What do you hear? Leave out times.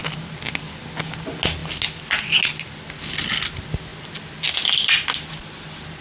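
Hands handling and opening small plastic cosmetic jars: scattered sharp clicks and taps of lids and containers, with short scraping and rustling sounds in between. The handling is busiest in the first two-thirds.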